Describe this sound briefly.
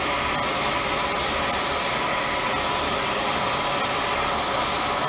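HVLP spray-tan turbine running with a steady whir, like a hair dryer. The spray gun hisses louder in short bursts of misting.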